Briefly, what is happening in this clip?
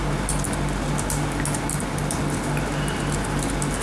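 Computer keyboard keys clicking in irregular runs as a line of text is typed.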